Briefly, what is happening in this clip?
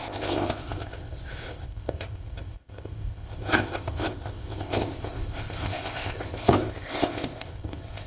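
A small cardboard box being handled and worked at close to the microphone: irregular scraping, tapping and rustling of cardboard and tape.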